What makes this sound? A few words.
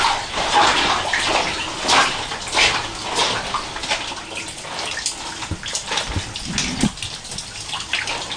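dripping water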